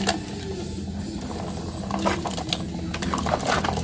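Light, irregular plastic clicks and taps as a toy garbage truck and its plastic bin are moved about on a tiled floor, with a sharper click near the end.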